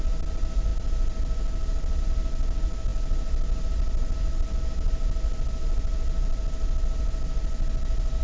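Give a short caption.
Helicopter engine and rotor noise heard inside the cabin in flight: a loud, steady low rumble with a constant whine on top.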